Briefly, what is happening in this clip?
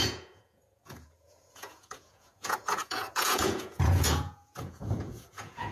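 Metal roller-shutter hardware being handled as a bracket is hooked onto the spring pulley's crossbar: irregular scraping and rubbing with sharp knocks, in bursts with short pauses.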